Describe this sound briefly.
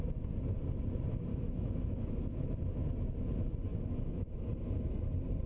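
Steady, loud rumble of a Porsche's engine and road noise heard from inside the cabin at speed on a track, with no clear rise or fall in pitch.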